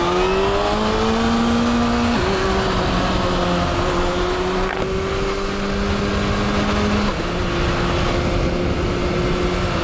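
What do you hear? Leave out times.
Kawasaki ZX-6R inline-four engine under way, over steady wind noise.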